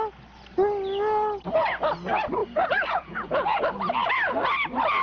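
Chimpanzees calling: two long, steady pitched calls, then from about two seconds in a rush of overlapping high calls that rise and fall, the agitated sound of chimps squabbling over bananas.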